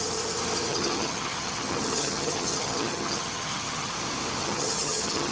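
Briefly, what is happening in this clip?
Turret milling machine running, its cutter milling the spiral groove of a metal traverse shaft under hand feed, since the automatic feed is broken. A steady motor-and-spindle hum.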